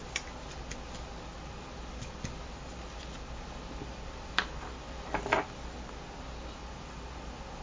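Sharp clicks and light taps of a glass hot sauce bottle and its cap being handled: one loud click about half a second in, a few faint ticks, and a short cluster of clicks a little past the middle.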